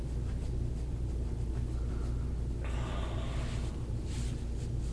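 Steady low hum, with a short breathy noise starting a little over two and a half seconds in and lasting about a second.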